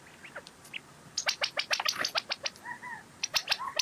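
Birds calling: a quick run of sharp chip notes starts about one and a half seconds in. A couple of soft arched calls follow around three seconds, then more sharp chips near the end.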